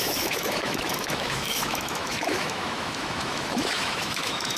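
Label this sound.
water splash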